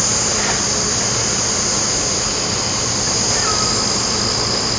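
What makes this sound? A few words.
insects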